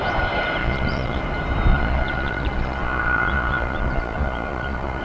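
Fighter jet engine running: a steady high whine over a low rumble, the whine swelling briefly about three seconds in.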